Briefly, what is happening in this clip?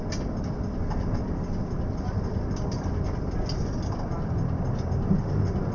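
Steady engine drone and road noise inside the cabin of a moving intercity coach, heard from up front near the driver. The engine note changes a few times as the coach drives on.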